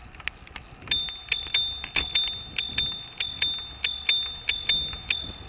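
Bicycle bell rung rapidly over and over, about three or four dings a second, starting about a second in and stopping just before the end; each ding rings on the same clear, high pitch.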